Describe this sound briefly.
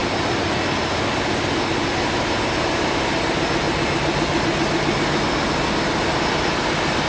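Ship's engine-room machinery running: a loud, steady drone.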